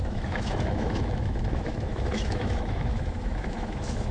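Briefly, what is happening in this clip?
Mountain bike rolling fast downhill on a loose, rocky dirt trail: steady wind rush on the camera microphone over the rumble of the tyres, with frequent clatters and knocks from the bike over rocks.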